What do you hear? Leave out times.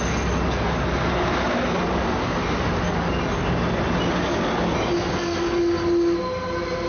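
Amtrak Pacific Surfliner bilevel passenger cars rolling past close by with a steady rumble and clatter of wheels on rail.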